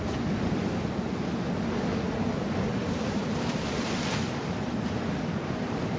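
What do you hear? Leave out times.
Ocean surf breaking and washing against a rock wall, with wind buffeting the microphone. Waves surge louder several times.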